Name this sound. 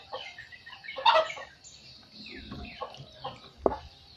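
rooster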